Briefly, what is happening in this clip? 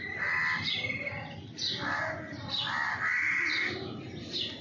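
Several birds chirping and calling all through.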